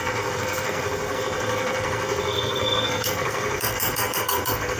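Dosa cooking on a non-stick pan over a gas stove burner: a steady low hiss with a faint hum under it. In the second half comes a quick run of six or seven sharp clicks.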